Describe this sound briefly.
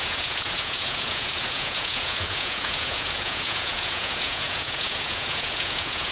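Heavy thunderstorm rain falling steadily, a dense, even hiss of drops striking pavement, parked cars and leaves.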